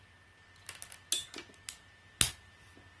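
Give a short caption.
Small plastic Lego bricks being handled and pressed together.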